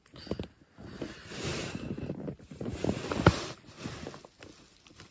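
Rustling of nylon sleeping-bag and tent fabric as a person shifts and turns over in a sleeping bag, in uneven spells with short pauses and a sharp knock about three seconds in.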